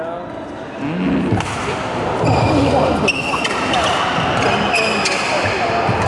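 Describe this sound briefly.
Badminton doubles play in a large sports hall: sharp racket strikes on the shuttlecock and players' footwork on the court, over a steady background of voices in the hall.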